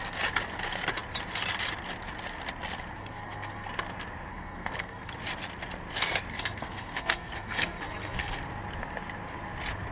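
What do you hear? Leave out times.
Metal wrenches clinking and jangling against each other as hands rummage through a canvas tool bag. A few single clicks come first.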